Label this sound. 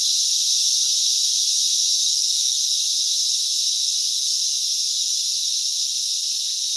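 insects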